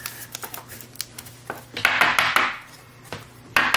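Plastic trading-card sleeve and holder being handled as a card is sleeved up: scattered light clicks, then a quick run of several sharp clicks and taps about two seconds in.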